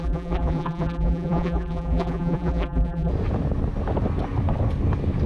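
Wind rumbling on the microphone of a yacht under sail, with a rapid irregular clicking from a sheet winch being ground.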